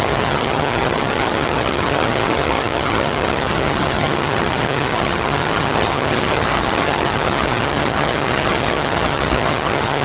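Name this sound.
running water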